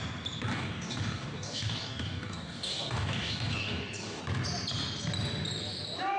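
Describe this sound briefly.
Live basketball play on a hardwood gym court: a basketball dribbling and bouncing on the floor, with short knocks and players shouting now and then.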